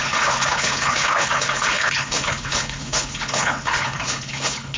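Battered smelt deep-frying in hot oil: a steady sizzle with many small crackles, over a low steady hum.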